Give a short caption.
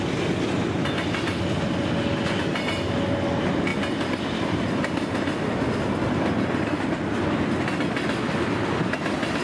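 Freight train of covered hopper cars rolling past, a steady rumble with the wheels clicking over the rail joints.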